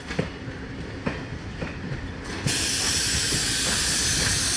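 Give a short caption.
Indian Railways passenger train running.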